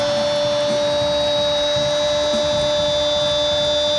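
A football commentator's drawn-out goal shout, one long vowel held at a single steady pitch, with crowd noise underneath.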